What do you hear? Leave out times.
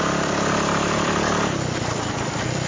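Single-cylinder four-stroke engine of a 1984 Honda ATC 200S three-wheeler being ridden, revving up and down with the throttle.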